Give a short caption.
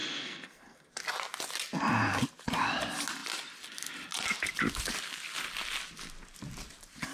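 Small cardboard product boxes and plastic packaging being handled: irregular crinkling and rustling with scattered small knocks and clicks.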